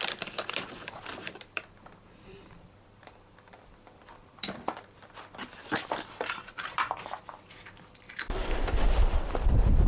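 Crunching and chewing of a crisp biscuit: a scatter of small sharp cracks and crackles. About eight seconds in it gives way to louder, steady wind rumble on the microphone while cycling.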